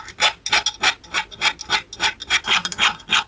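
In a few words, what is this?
metal file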